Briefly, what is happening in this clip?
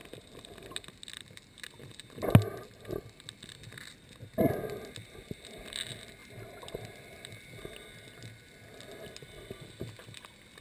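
Muffled underwater sound picked up through a sealed GoPro dive housing.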